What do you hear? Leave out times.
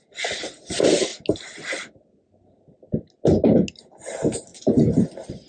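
Handling noise from a cotton crochet towel being turned and laid flat on a wooden tabletop.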